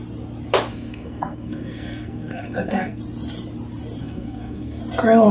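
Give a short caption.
Hands handling corn on the cob in a plastic microwave grill: scattered rustles, light clicks and knocks as the ears are turned over.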